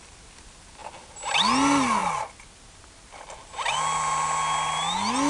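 Easy Glider's electric motor and folding propeller: a short burst about one and a half seconds in that rises and falls in pitch. The motor starts again about three and a half seconds in with a steady whine, then climbs in pitch near the end as the throttle is opened to about 80% for the launch.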